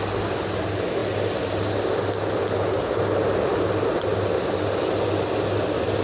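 A few sharp little clicks as a parakeet bites and handles a plastic pen cap, over steady background whir.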